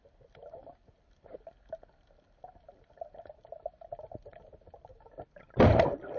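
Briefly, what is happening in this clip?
Muffled sea water sloshing and gurgling, heard by a camera held at and under the surface while snorkeling.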